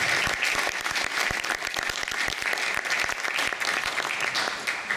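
Audience applauding: a dense patter of many hands clapping that thins out and dies away near the end.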